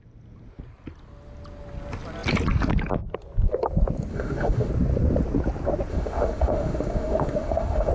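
Action camera moving from the water surface to underwater. Water lapping builds up, then a burst of splashing comes about two seconds in as the camera dips under. After that comes muffled underwater sound, with crackling bubbles and a low rumble.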